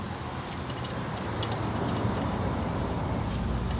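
A handful of faint metallic clicks in the first two seconds, from a socket ratchet and linkage hardware being worked, over a low steady background hum.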